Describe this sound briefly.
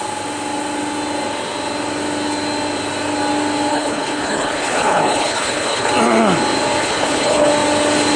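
Machinery of a PUR-glue honeycomb door panel laminating line running.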